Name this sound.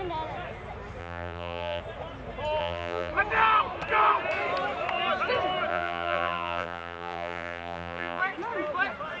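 voices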